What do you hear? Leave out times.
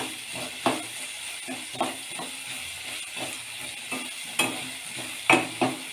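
Metal spatula scraping and knocking irregularly against a metal kadai as chopped vegetables are stirred, with a steady sizzle of the vegetables sautéing in oil underneath.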